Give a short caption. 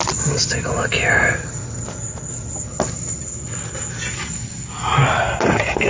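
Crickets trilling steadily in the background, with a few sharp clicks and some rustling from handling under the car.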